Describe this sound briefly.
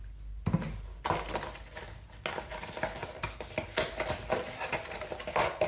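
Hands handling a cardboard retail box and its paperboard insert: a run of light taps, scrapes and rustles of cardboard.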